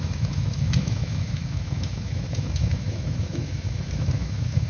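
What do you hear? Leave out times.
Wood fire burning faintly.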